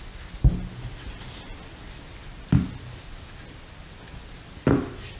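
Three dull thumps about two seconds apart, over faint room tone.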